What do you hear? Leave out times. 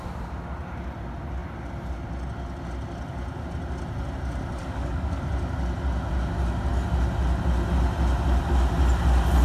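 Diesel freight locomotive rolling slowly through a road grade crossing with one tank car, a heavy rumble with wind buffeting the microphone.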